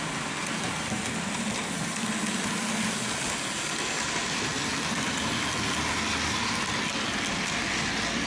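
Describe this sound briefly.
HO-scale model train running along the track.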